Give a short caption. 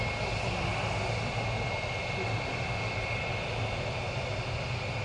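Two Grob G-115E Tutor T1 trainers' four-cylinder Lycoming piston engines and propellers droning at full power as the pair climb away after take-off. Over them runs a steady high whine from the engines of a large jet waiting on the runway.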